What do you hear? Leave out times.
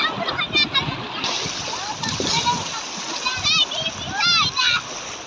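Shallow sea water splashing and washing around people wading.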